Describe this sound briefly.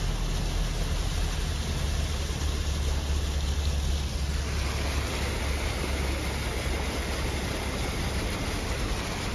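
Car driving slowly through floodwater.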